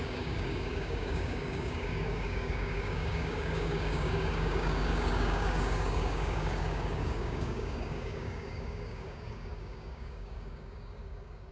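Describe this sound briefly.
Diesel railcar train passing: engine hum and wheels rumbling on the rails.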